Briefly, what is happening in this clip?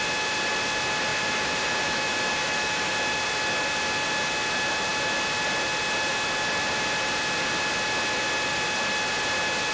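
Cobra 2814 2100 kV brushless motor spinning an APC 6x5.5 propeller on a Hardcore 44 flying wing, heard from the onboard camera: a loud high whine held at one steady pitch at high throttle, over a steady rush of air noise.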